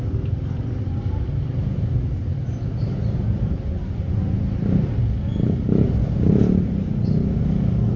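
Steady low rumble of a motor vehicle engine running nearby, swelling a little louder about four and a half to six and a half seconds in.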